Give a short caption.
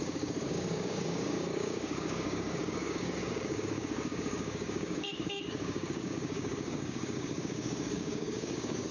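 KTM Duke single-cylinder motorcycle engine running while riding, its note rising and falling with the throttle, mixed with the engines of other motorcycles close ahead.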